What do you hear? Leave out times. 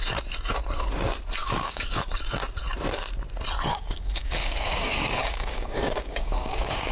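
Hard ice being bitten and chewed close to the microphone: a dense, continuous run of sharp crunches and cracks.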